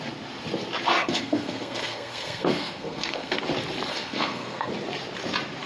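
Footsteps on a concrete floor strewn with debris, irregular steps and scuffs, with one sharper knock a little under two and a half seconds in.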